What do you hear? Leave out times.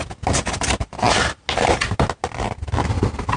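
Pages of a children's picture book being handled and turned by a toddler: irregular soft rustles, scrapes and clicks of stiff paper.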